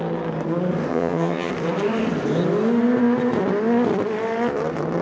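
Ford Fiesta rally car engine revving, its pitch climbing and dropping several times as the driver works the throttle and gears through the bends.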